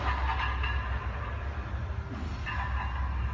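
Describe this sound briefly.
Heavy barbell back squat set: bursts of the lifter's hard breathing between reps over a steady low hum.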